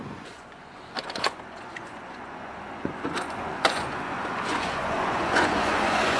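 Metal litter picker clinking and scraping on the pavement in scattered sharp clicks. Behind it a hiss of passing traffic builds from about halfway through and cuts off suddenly near the end.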